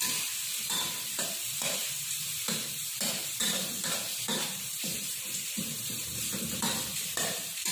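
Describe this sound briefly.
Pork sizzling in hot oil with garlic and chilli in a metal wok, stirred with a metal spatula.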